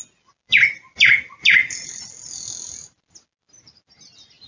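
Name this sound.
nightingale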